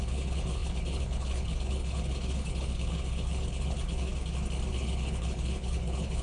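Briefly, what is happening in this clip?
Cold start of a C5 Corvette's supercharged 5.7-litre LS V8, which has a BTR cam, long-tube headers, an LSA supercharger and a Z06 titanium cat-back exhaust.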